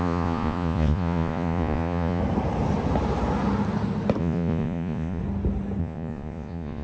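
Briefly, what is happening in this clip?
Aerial fireworks shells bursting.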